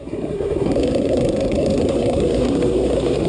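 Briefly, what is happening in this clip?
Mini bike's small engine running loud and steady, heard up close from on the bike as it is ridden across grass.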